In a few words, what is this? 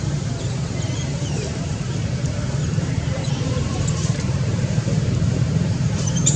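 outdoor ambience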